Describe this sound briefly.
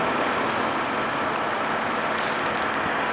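City street traffic.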